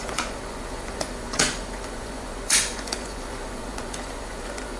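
Sharp plastic clicks as the FreedConn KY headset unit is slid and snapped onto its clip-on helmet bracket: two loud clicks about a second apart, with a few fainter ticks around them.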